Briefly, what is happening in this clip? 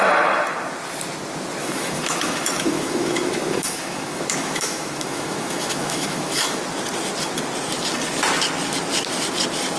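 Light metal-on-metal clicks and taps from handling the cast gear housing and steel cover plate of a Chesterman height gage.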